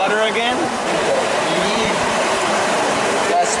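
Voices talking over the steady rush of a whirlpool pool's bubbling water jets.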